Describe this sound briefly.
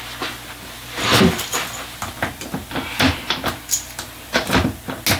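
Drop-down doors and latches of Freedom Breeder plastic reptile rack cages being handled: a string of irregular clicks and knocks, a few of them louder.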